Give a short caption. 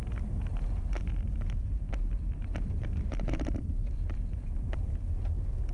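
Car driving along a gravel road, heard from inside the cabin: a steady low rumble of tyres and engine, with scattered small ticks and knocks throughout.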